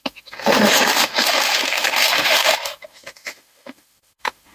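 Crumpled plastic sheeting crinkling as small plastic plant pots are pushed down into it inside a large plastic planter, for about two seconds starting half a second in, followed by a few light plastic taps and clicks.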